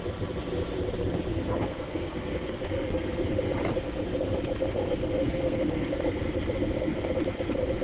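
Bambu Lab A1 3D printer running a print: its stepper motors and fans make a steady, fluttering whir, sped up with the footage. Brief clicks come about one and a half and three and a half seconds in.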